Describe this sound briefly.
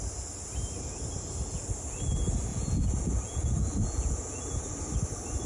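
Outdoor shore ambience: wind buffeting the microphone in uneven gusts over a steady high hiss of insects, with scattered short high chirps.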